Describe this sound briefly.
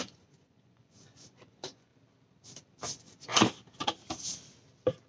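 A cardboard drone box being handled and opened: a couple of sharp knocks on the cardboard.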